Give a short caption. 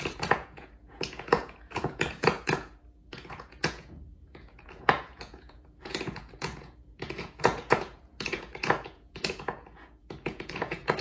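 Irregular taps and clicks of eating utensils against a cup or dish as the avocado is eaten, over a faint steady hum.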